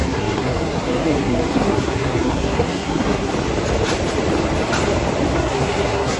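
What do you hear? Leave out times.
Thai ordinary diesel passenger train running at speed, heard from inside a third-class carriage with its window open: a steady rumble of wheels on rail, with a few sharp clicks now and then as the wheels pass over the rails.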